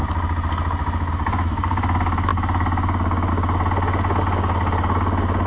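CFMoto CForce 600 ATV's single-cylinder engine running steadily as the quad pulls away slowly and turns. The engine note shifts slightly about one and a half seconds in.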